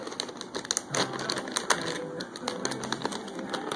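Plastic snack bag being handled and pulled open, a dense run of quick, irregular crinkles and crackles.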